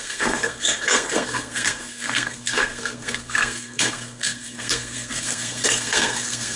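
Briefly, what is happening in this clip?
Metal tongs clinking and scraping against a metal stockpot while turning over chunks of vegetables and mushrooms: a run of irregular light clicks and knocks.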